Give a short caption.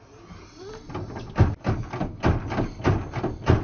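Whirlpool MH7140XFB over-the-range microwave knocking and clunking against its wall mounting and the cabinet above as it is rocked and tugged to get it down. The knocks come in clusters.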